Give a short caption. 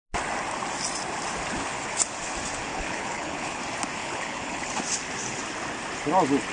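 Steady rush of water from a shallow river riffle, faint and even.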